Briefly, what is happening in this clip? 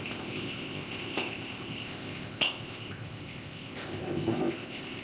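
Kitchen background: a steady hiss with a few clinks of utensils against dishes or cookware.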